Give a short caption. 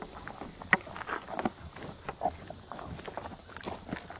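American bison eating range cubes off a tabletop close to the microphone: irregular crunching and clicking as the cubes are picked up and chewed.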